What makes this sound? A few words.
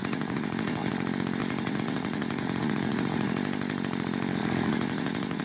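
chainsaw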